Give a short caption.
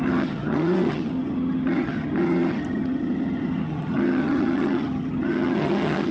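Dirt bike engine being ridden hard along a rough trail.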